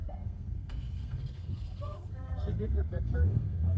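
Nearby people talking over a steady low rumble, which grows louder in the second half.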